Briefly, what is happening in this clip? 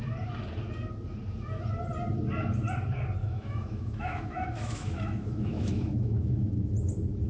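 Beagles baying and yelping in the brush, a pack of rabbit hounds giving voice while running a cottontail's trail.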